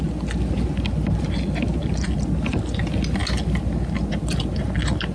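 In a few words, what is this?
chewing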